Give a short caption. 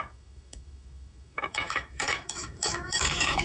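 Metal spoon clinking and scraping against a ceramic bowl while spooning out pomegranate paste.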